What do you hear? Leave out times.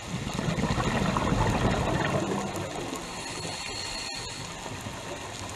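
Underwater sound through a camera housing on a coral reef: a steady crackling hiss.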